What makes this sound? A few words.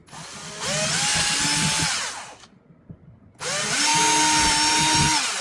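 cordless drill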